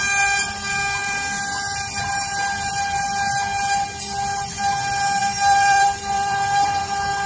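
CNC wood router carving a relief panel: a steady, high-speed spindle whine made of several even tones, over a constant hiss of the bit cutting.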